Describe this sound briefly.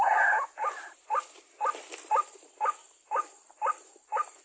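White-breasted waterhen calling.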